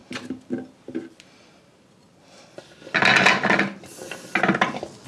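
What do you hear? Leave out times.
Sliced garlic scraped and knocked off a wooden cutting board into a plastic chopper bowl.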